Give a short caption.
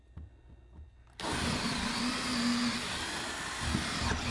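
Cordless drill with a large bit boring up through ceiling drywall into a wooden joist.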